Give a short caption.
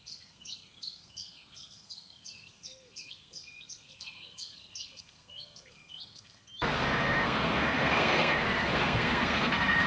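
Small birds chirping.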